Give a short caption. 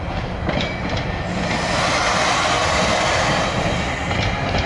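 Exo commuter train of double-deck coaches passing close by: a steady rumble with wheels clicking over the rail joints.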